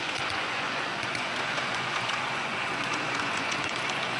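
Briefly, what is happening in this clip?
Model passenger train running along its track, heard close up from on board: a steady rushing noise from the wheels and running gear.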